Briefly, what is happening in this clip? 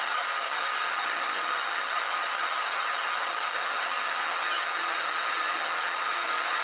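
HO-scale model train running: a steady whir from the motor and the wheels rolling on the track, with a few faint ticks.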